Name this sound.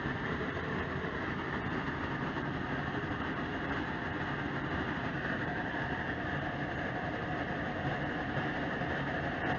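steam locomotive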